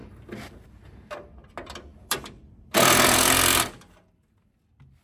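Power drill run in one loud burst of about a second, tightening a bolt while the new radiator is fitted. Before it come a few light clicks and knocks of metal being handled.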